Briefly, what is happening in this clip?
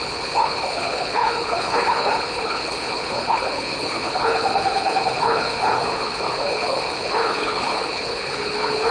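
Tropical screech-owl (Megascops choliba) singing.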